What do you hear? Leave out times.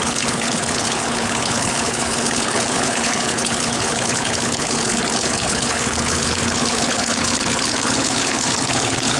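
Heavy rain pouring down with water gushing and splashing steadily onto waterlogged ground.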